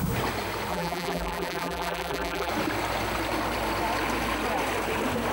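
Canal water lapping and splashing around a small boat, with faint distant voices now and then.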